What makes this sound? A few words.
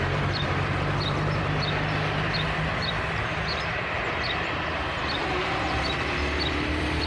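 jet engine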